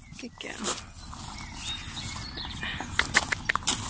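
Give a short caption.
A horse's hooves and a person's footsteps crunching on gravel as they walk.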